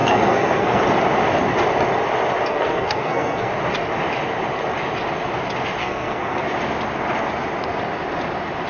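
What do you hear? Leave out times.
Freight train rolling past.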